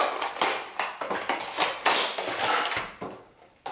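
Cardboard retail box being opened and a clear plastic packaging tray slid out: a run of irregular scraping and crinkling rustles of cardboard and plastic, dying away shortly before the end.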